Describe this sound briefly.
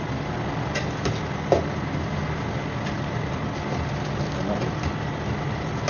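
A steady low rumble, with a few sharp clicks and taps of a metal utensil against an aluminium pot as carrots and tomato paste are stirred.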